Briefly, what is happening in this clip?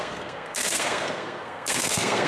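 Full-automatic machine guns firing burst after burst of rapid shots, some short and some long, each trailing off in echo.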